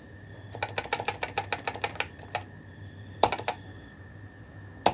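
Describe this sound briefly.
Commodore PET 4032 keyboard being typed on in irregular runs of key clicks with short pauses, as its freshly repaired keypads are tested.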